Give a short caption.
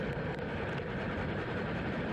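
Steady wind rush on the microphone and road noise from a road bike riding at speed on a paved path.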